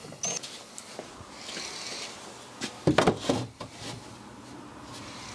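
Knocks and rattles of a shelf being set onto plastic wall brackets, loudest in a short cluster about two and a half seconds in.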